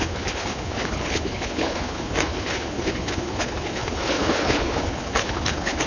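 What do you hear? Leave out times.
Fine-tip Pilot G2 0.38 gel pen writing by hand on small paper label stickers in a spiral planner: faint scratchy strokes with scattered light ticks.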